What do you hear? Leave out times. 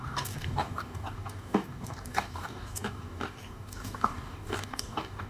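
Close-up eating of raw mud snails: many irregular, sharp crunches and clicks as the thin shells are bitten, with wet chewing between them.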